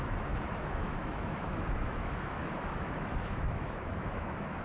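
Wind buffeting the microphone, with a thin high whistled note held for about the first second and a half before it stops.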